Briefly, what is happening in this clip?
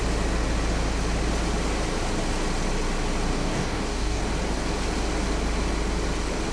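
Flash-flooded creek water rushing as a steady, loud noise, with a low, steady hum underneath.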